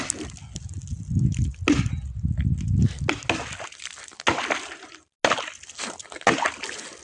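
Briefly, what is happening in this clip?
An axe chopping through lake ice.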